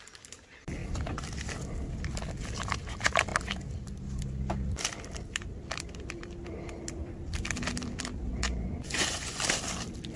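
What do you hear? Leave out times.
Packaging being handled and opened: plastic wrap and packing material crinkling and tearing, with irregular rustles and light knocks throughout.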